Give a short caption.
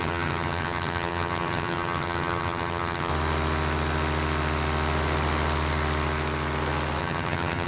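Paramotor engine and propeller running steadily in flight.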